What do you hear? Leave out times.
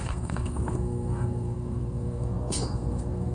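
Scattered footsteps and light clicks over a steady room hum.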